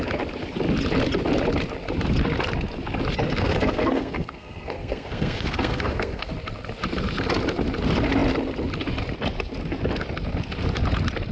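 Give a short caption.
Mountain bike riding a rough trail, heard from a chest-mounted action camera: wind buffeting the microphone, tyres rumbling over dirt and stones, and the bike rattling with many small knocks.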